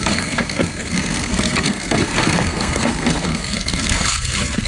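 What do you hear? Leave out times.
A jet of water spraying into a shallow plastic paddling pool, a steady rushing splatter, with irregular splashes as a husky puppy paws and bites at the stream.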